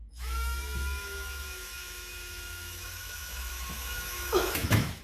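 Fly Nova flying spinner toy in flight, its small motor-driven propellers whirring with a steady high whine. The whine cuts off suddenly about four and a half seconds in, followed by a couple of knocks.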